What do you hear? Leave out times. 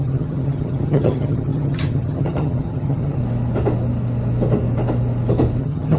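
JR Kyushu 783 series electric express train running, heard from inside the front car: a steady low hum with frequent short knocks of the wheels on the track, often in quick pairs.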